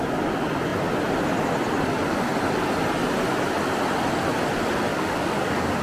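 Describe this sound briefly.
A vehicle passing by.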